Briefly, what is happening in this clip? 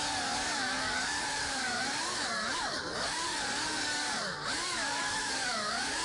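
GEPRC CineLog 35 cinewhoop's brushless motors and ducted propellers whining in flight.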